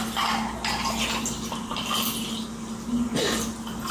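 A steady faint hum with a few soft, short handling noises scattered over it.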